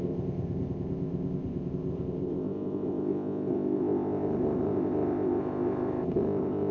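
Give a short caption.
KTM 1290 Super Adventure S's V-twin engine running through a Wings aftermarket exhaust under way, its revs climbing and dropping back several times as the bike accelerates and eases off, with the pitch cut sharply at gear changes.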